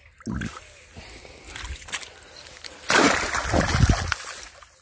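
A crucian carp going into a keepnet in the shallows, water splashing and sloshing for a little over a second about three seconds in.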